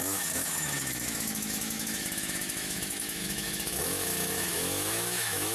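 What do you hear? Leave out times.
Small two-stroke engine of an engine-powered multi-tool garden machine running steadily. It is revved up and down several times.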